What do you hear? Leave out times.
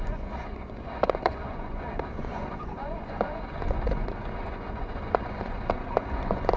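Car interior road and engine noise recorded by a dashboard camera while driving: a steady low rumble, with scattered sharp clicks and knocks.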